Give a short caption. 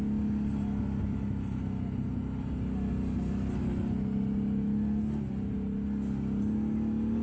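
Can-Am Outlander ATV engine running under way, its pitch rising and falling with the throttle.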